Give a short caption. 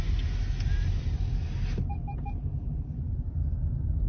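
Car driving on a snow-covered road, heard from inside: a steady low rumble of tyres and engine.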